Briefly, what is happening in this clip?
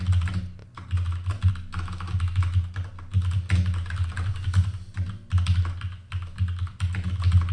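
Typing on a computer keyboard: a fast, uneven run of key clicks in bursts, with short pauses between them.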